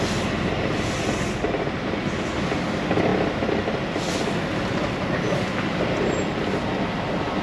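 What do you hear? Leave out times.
Semi truck's diesel engine idling, heard from inside the cab.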